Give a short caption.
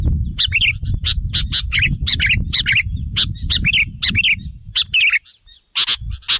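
Sooty-headed bulbul singing loudly and almost nonstop.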